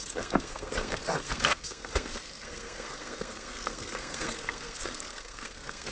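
Mountain bike clattering over a rough trail: irregular knocks and rattles, several sharper ones in the first couple of seconds.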